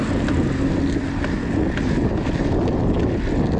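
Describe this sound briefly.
Wind buffeting the camera's microphone as a bicycle rides along a road shoulder, with car traffic going by.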